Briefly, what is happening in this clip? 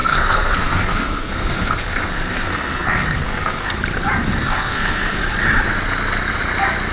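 Kayak paddle strokes in canal water, with water sloshing and gurgling along the hull.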